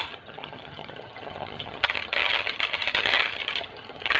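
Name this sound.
pebbles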